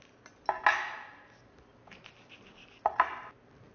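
Kitchen utensils and cookware clinking: a few separate sharp knocks that ring briefly, one about a second in, two close together around three seconds, and another near the end.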